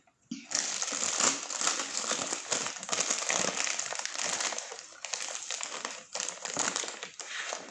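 Paper wrapper around a footlong wrap crinkling and rustling continuously as it is peeled back and handled, starting about half a second in.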